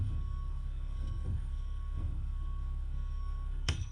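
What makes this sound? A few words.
axe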